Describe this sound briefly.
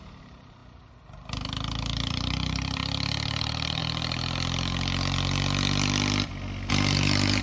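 Tractor engine sound.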